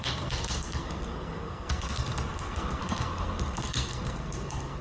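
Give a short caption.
Typing on an Apple aluminum wired keyboard, its low-profile rubber-dome keys giving soft key presses that are not very clicky. A lone tap comes first.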